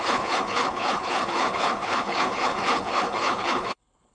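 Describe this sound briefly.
Willys L134 Go Devil four-cylinder engine being cranked over by its starter in a long rhythmic spell. After a break it is cranked again.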